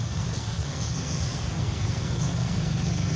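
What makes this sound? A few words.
vehicle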